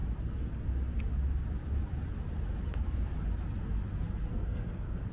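Steady low rumble of city traffic, with a sharp click about two and a half seconds in.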